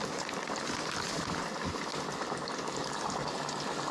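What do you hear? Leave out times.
Battered crappie deep-frying in hot oil, bubbling and sizzling.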